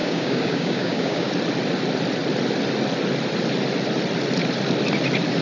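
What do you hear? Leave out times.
Steady outdoor rushing background noise on a nest camera's microphone.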